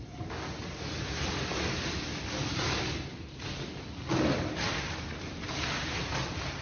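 Paintbrush strokes swishing across a canvas, one after another, with a louder bump about four seconds in.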